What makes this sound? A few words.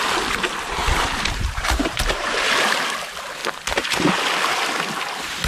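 water splashing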